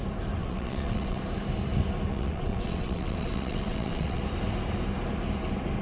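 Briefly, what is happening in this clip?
EMD GP7u diesel switcher running as it slowly pulls a cut of autorack cars, its engine a steady low rumble that grows louder as it approaches.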